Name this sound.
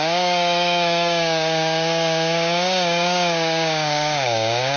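chainsaw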